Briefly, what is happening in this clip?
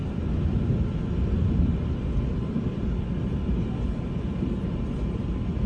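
Subway train running over a bridge, heard from inside the car.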